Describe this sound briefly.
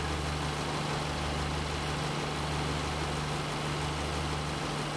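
Idling diesel engine of a stationary passenger train.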